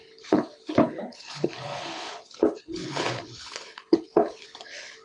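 Handling sounds of a notebook and pen: paper rustling with several sharp knocks and clicks at irregular moments, over a faint steady hum.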